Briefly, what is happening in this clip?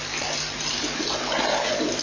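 African elephant drinking.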